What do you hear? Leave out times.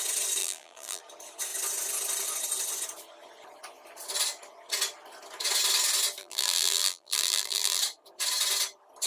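Flat hand file rasping back and forth across the edge of a steel strip held in a bench vise: about a dozen uneven strokes with short pauses between them.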